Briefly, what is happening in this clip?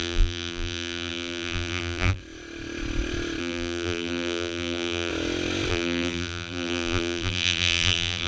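Yamaha TT-R230's single-cylinder four-stroke engine running under changing throttle, revs rising and falling as the bike rides a rough dirt trail.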